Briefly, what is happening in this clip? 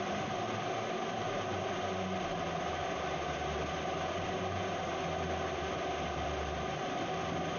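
Steady whirring background noise with a low hum underneath, as from a fan or small motor, unchanging throughout.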